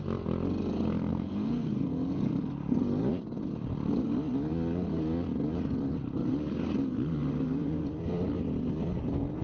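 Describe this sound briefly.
A KTM enduro dirt bike's engine runs close by while being ridden, its pitch wavering up and down as the throttle is worked. Short knocks and clatter from the bike and the stony trail run through it.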